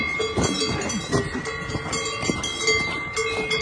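Cowbells on grazing cows clanking at uneven intervals, each strike ringing on in a steady tone.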